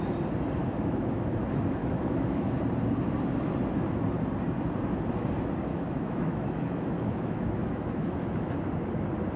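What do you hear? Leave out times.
Freight train's cars rolling steadily across a railroad bridge: a continuous, even rumble of wheels on rail.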